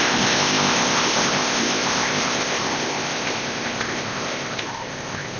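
Floodwater from heavy rain rushing over a paved path: a loud, steady rush of water that eases a little near the end.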